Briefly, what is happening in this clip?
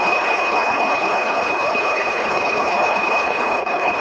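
AGC regional railcar running slowly, a steady engine sound with a high steady whine over it.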